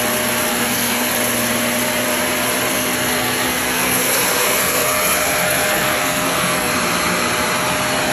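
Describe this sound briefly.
Shark upright vacuum cleaner running steadily as it is pushed over carpet.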